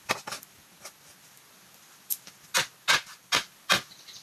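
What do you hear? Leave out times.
Hand-tool strikes on bamboo: sharp knocks in quick runs of several.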